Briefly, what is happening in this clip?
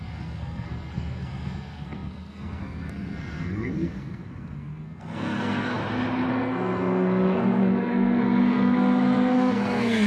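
Race car engine at high revs approaching along the pit straight.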